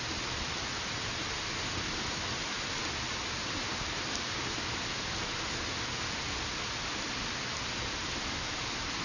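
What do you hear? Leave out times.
Steady rain falling, an even hiss of many drops with no break or change.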